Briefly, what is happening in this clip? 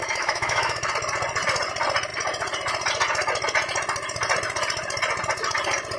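Semi-manual water-well drilling rig running, its engine driving the drill rod as it turns in the muddy borehole.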